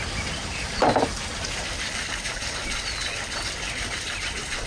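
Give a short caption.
Butchering beef ribs with a large knife and cleaver on wood: irregular sharp clicks and knocks of the blade against bone and the wooden block.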